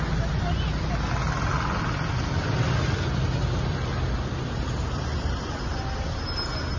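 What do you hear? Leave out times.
SUVs in a slow convoy rolling past one after another, their engines running at low speed, with indistinct chatter of people in the background.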